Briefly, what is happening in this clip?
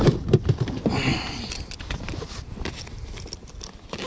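Zipper on a fabric fish keep bag being pulled, among rustling and light knocks of the bag being handled.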